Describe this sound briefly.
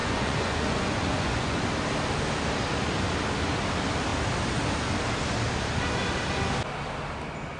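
Steady road traffic noise from passing cars.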